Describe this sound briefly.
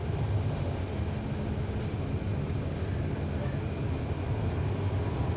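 Cummins ISL9 diesel engine of a 2012 NABI 40-SFW transit bus running while under way, its sound swelling and easing several times as the bus pulls and coasts. The ZF Ecolife six-speed automatic transmission is almost inaudible.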